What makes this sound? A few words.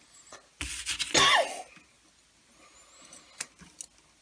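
cough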